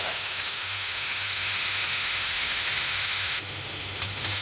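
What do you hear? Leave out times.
Celery stir-frying in a hot wok: a steady sizzle, with a metal spatula scraping and clicking against the wok from time to time.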